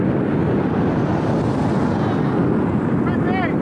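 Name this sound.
wind noise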